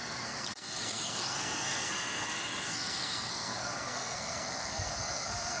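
Roofing heat gun blowing hot air in a steady hiss as it heats the edge of a cap-sheet patch to seal it to the roof. The hiss shifts slowly up and down in pitch, with a brief break about half a second in.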